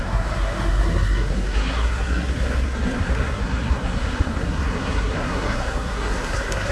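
Street ambience dominated by a steady low traffic rumble from passing vehicles, heaviest in the first few seconds.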